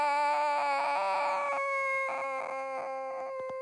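A young girl's voice holding one long, steady high note, a drawn-out wail made in pretend play, slowly fading away. Light clicks sound under it in the second half.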